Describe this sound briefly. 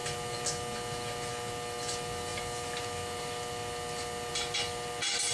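Sharp metal clicks and clinks of screws, T-slot nuts and parts being handled and fitted loosely to a CNC router kit's frame.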